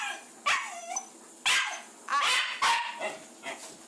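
Border Terrier barking in excitement: a string of about six sharp, loud barks, some drawn out with a falling, whine-like pitch.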